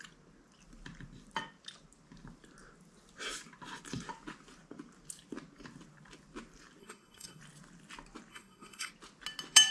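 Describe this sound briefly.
A person eating a meal by hand.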